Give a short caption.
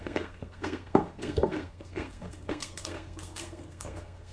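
Close-miked chewing and crunching of mac and cheese, Flamin' Hot Cheetos and Doritos.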